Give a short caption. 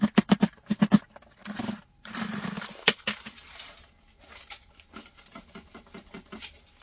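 Pleated vacuum filter being knocked in quick runs of sharp taps to shake the dust out.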